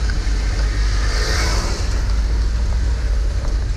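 Volkswagen Kombi van on the move: steady low engine and road rumble, with a brief hiss about one and a half seconds in.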